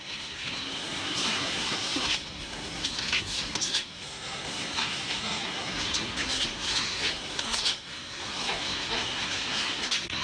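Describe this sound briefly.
Coupler machining machinery running: a steady metallic clatter and whir.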